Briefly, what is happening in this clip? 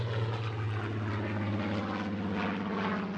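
Spitfire XIV's 37-litre Rolls-Royce Griffon V12 engine in flight.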